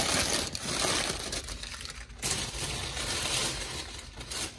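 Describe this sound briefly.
Tissue paper crinkling and rustling irregularly as a small package is unwrapped by hand.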